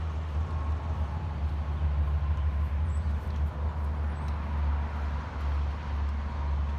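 Steady low outdoor rumble that wavers slightly in level, with no distinct events standing out.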